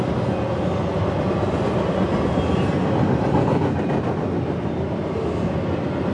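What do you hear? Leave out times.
Norfolk Southern intermodal freight train rolling past, with the steady rumble and clatter of steel wheels on the rails as trailer flatcars and double-stack container cars go by.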